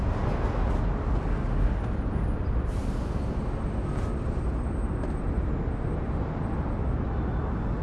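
Steady low rumble of road traffic, with a couple of faint clicks about two and a half and three and a half seconds in.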